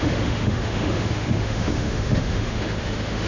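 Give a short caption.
Heavy rain pelting a moving car, heard from inside the cabin, over a steady low hum of engine and road.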